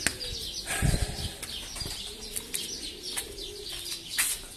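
Domestic pigeons cooing in a loft, a low wavering murmur, with many short high chirps throughout, several sharp clicks and a low thump about a second in.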